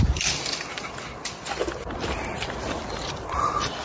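Footsteps on dry forest litter and twigs, with a soft thud at the start and then scattered sharp snaps and crackles about a second apart.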